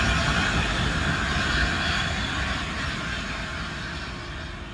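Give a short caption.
Steam train noise with hissing steam, fading away.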